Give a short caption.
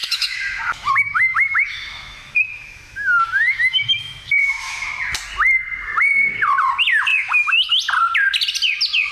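White-rumped shama singing a long, unbroken run of quick whistled phrases with rising and falling sweeps, mixed with harsh, raspy crackling notes.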